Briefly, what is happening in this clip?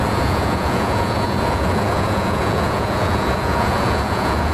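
Industrial machinery running steadily: a loud, even roar with a deep rumble underneath and a faint steady high whine.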